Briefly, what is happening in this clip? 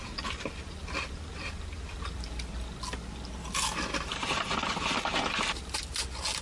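Close crunching and chewing of a crisp mini waffle cone filled with peppermint dark chocolate, bitten into again and again.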